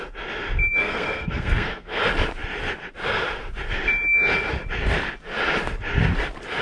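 Heavy, rapid breathing of a person hurrying on foot through a pine forest, about two breaths a second. A hunting dog's beeper collar sounds a short high beep about every three seconds, the signal that the dog is holding point.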